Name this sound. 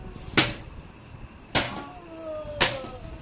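water bottle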